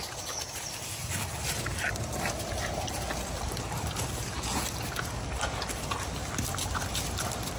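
Vietnamese potbellied pigs chomping on greens and fruit on wet leaf litter: wet crunching and smacking with scattered small clicks and rustles, and two louder sharp crunches in the second half.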